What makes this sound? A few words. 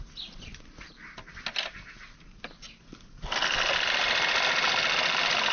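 sewing machine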